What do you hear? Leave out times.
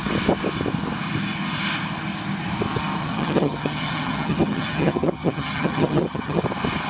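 John Deere combine harvester running as it cuts wheat: a steady machine drone with irregular crackles and bumps.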